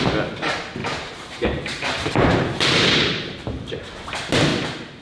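Boxing gloves smacking into focus mitts in a series of punches. Each strike is a sharp slap that echoes off the hall. The hardest one lands about two and a half seconds in.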